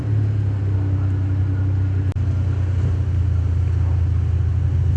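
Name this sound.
car engine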